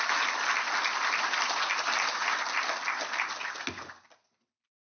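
Audience applauding, many hands clapping at once, with one low thump just before the applause cuts off abruptly about four seconds in.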